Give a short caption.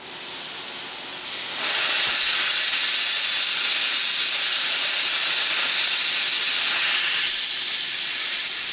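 Jet of nitrogen gas from a hose nozzle blowing a rinsed glass coverslip dry.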